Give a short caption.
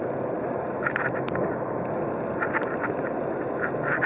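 Steady road and tyre noise with engine hum inside a car's cabin at highway speed.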